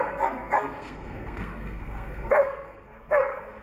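A dog barking: a quick run of about four barks at the start, then two single barks later on.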